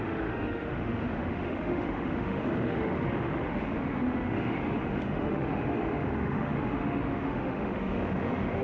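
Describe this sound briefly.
Steady, loud rumbling noise.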